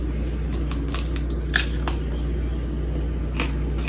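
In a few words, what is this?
chewing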